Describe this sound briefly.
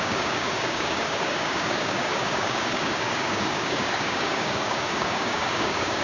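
A rocky forest brook running steadily over stones and small cascades, a constant even rush of water.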